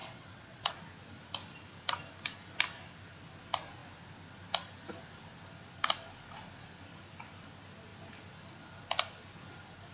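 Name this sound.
computer mouse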